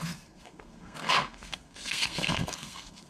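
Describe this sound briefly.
Packaging crinkling and rustling as a hand rummages through a cardboard box of crumpled brown paper and lifts out a plastic pouch.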